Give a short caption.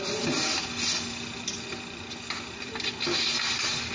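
Origami paper being folded and creased by hand: faint rustles and crinkles of the paper as it is flattened, with light clicks and taps of fingernails pressing the folds down.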